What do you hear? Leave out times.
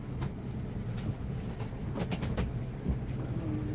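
Airliner cabin ambience on a parked plane: a steady low hum, with scattered sharp clicks and knocks from passengers moving about in the aisle.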